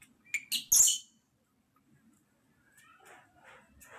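Baby long-tailed macaque giving three short, shrill squeals in quick succession about half a second in, the last one the loudest.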